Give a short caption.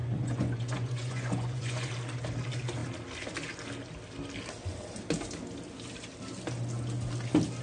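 Tap water running and splashing into a plastic bowl of raw lamb pieces in a stainless-steel sink as the meat is rinsed.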